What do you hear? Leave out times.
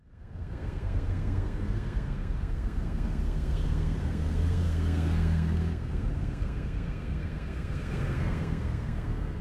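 Busy city street ambience: a steady rumble of road traffic passing close by, with passers-by talking.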